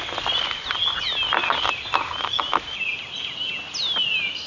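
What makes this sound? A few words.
birds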